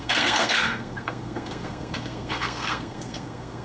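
Kitchen handling noises as a measuring spoon is fetched and a plastic-lidded mayonnaise jar is opened and scooped from. There is a loud clattering rustle about half a second in, then a softer scrape near three seconds.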